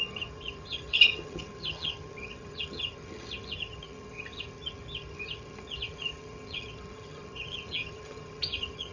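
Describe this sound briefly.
17-day-old Barred Rock chicks peeping.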